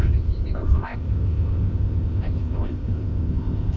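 Steady low rumble of a car's engine and road noise heard inside the cabin as it drives.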